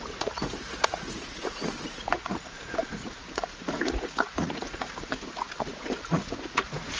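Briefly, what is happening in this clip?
Donkeys crunching and chewing chunks of watermelon rind, a run of irregular wet crunches and bites.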